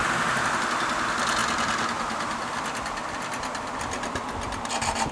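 Both wheels of an upturned dual-hub-motor electric bicycle spinning freely: a rushing whir that slowly falls in pitch and level, with a fast light ticking coming in after about a second.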